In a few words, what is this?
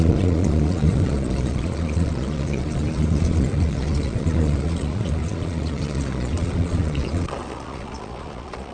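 thunder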